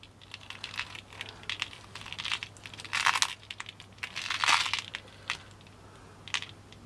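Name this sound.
beads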